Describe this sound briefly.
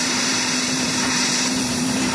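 A steady hum.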